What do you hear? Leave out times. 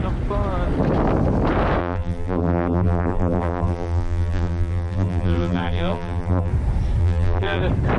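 Mountain bike descending a dirt trail, heard on a helmet-mounted GoPro: wind rushing over the microphone mixed with the rattle of tyres and bike over dirt.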